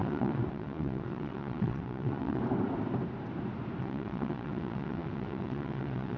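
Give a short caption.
Steady low rumble of a running vehicle.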